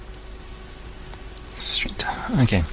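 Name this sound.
keyboard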